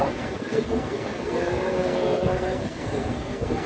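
Wind buffeting the microphone, a low uneven rumble, with faint voices in the background.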